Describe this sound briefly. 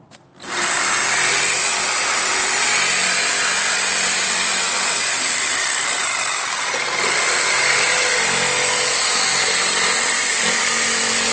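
Ridgid corded jigsaw cutting a curve in plywood, its blade running with a steady high whine.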